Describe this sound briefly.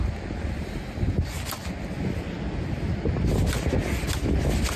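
Flint knapping: a hard hammerstone striking the edge of a flint hand axe, giving about nine sharp clicking knocks.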